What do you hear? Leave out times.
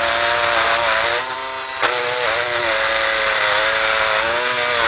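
Bosch corded jigsaw cutting through a 2x4 board. The motor and blade run loud and steady, and the pitch wavers up and down as the blade works through the wood.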